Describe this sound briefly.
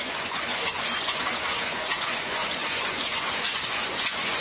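Vintage stationary oil engines running, a dense steady mechanical clatter of many quick ticks with no single clear beat.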